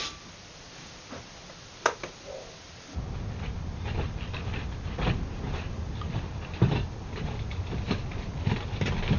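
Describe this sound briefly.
A few light clicks and knocks in a quiet room.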